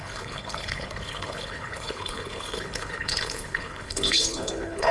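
Thin tamarind chutney pouring in a steady stream from a glass bowl into a pot. Near the end come a few brief louder clinks and short ringing tones.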